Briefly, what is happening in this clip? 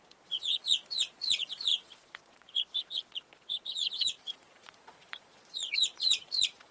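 A flock of domestic chicks peeping.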